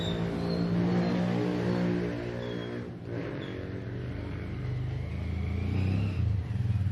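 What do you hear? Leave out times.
Motor vehicle engines running close by, swelling and fading several times as they pass, with voices in the background.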